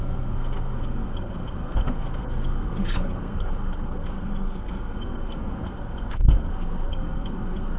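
Inside a stationary car: a steady hum of the idling engine and cabin fan, with the turn-signal relay ticking evenly about two times a second. A few thuds, the heaviest about six seconds in.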